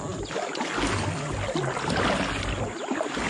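Water splashing and gurgling around a kayak being paddled on a river, a steady run of small splashes and trickles.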